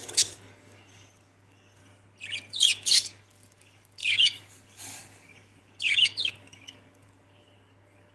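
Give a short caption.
Budgerigars chirping at the nest, in short bursts broken by a few longer runs of rapid chirps, over a faint steady low hum.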